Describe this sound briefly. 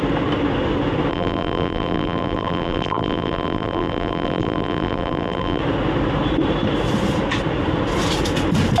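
Steady low background hum.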